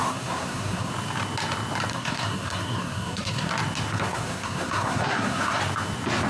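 Scattered small clicks and taps from a handheld portable cassette tape recorder being handled and its buttons pressed.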